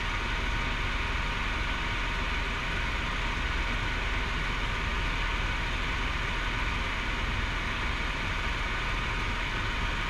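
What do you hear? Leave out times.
Helicopter in steady cruise heard from inside the cabin: an unbroken drone of engine and rotor, with a deep low rumble and a cluster of steady whining tones above it.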